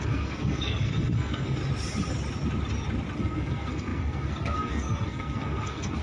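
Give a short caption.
Steady low rumble of ship engines across the water, with a faint steady higher hum above it.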